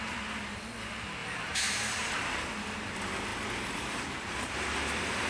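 Diesel engine of a stopped bus idling steadily with a low hum, and a sudden sharp hiss of air about two seconds in.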